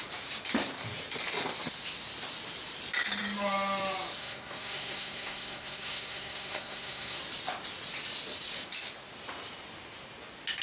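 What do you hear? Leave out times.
Spray paint hissing in many short bursts as the freshly rebuilt drive shafts are painted. A brief ring like a telephone bell.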